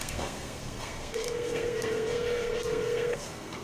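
Phone ringback tone playing from a smartphone held out on speaker: one steady two-second ring starting about one and a half seconds in. The call is ringing unanswered at the other end.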